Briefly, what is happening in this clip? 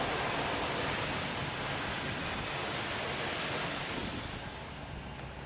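1961 Chrysler New Yorker's 413 cubic-inch V8 idling, heard close to the open engine bay under a loud, even rushing hiss.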